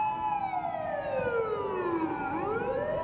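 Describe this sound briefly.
Japanese emergency-vehicle sirens from a fire engine and a police patrol car running together. One siren holds a high note.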